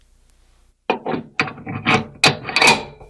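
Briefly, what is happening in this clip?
CNC-machined 6061 aluminium toolhead sliding into the slots of a Dillon 550B reloading press frame.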